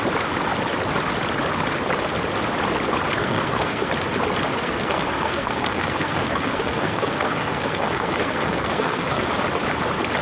初英親水生態公園, 南華村 - Streams
Streams of sound, Hot weather
Zoom H2n MS+XY